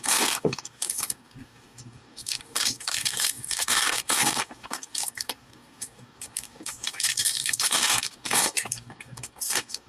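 Trading cards and their packaging handled by hand: crinkling, tearing and sliding in three bursts of a second or two each, with quieter gaps between.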